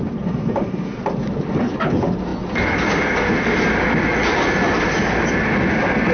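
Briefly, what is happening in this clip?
Running noise inside a JR Kyushu 787 series electric train: a steady rumble with scattered wheel clicks over the rail joints.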